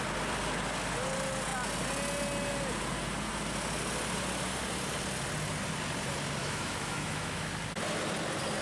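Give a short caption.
Diesel engines of large intercity coaches pulling around a tight uphill hairpin bend. The engine note is heard in several separate passes, one bus after another.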